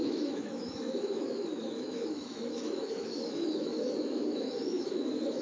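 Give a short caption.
A flock of domestic pigeons cooing together in a continuous overlapping drone, with faint high chirping over it.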